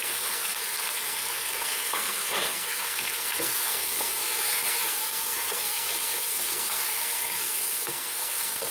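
Chicken pieces sizzling in hot oil with onions and garlic in an aluminium pressure cooker, stirred with a wooden spatula; a steady sizzle with a few short knocks as it is stirred.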